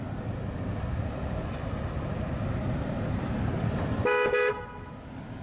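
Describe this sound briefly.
1991 Jaguar XJS's 5.3-litre V12 running as the car pulls out and drives away.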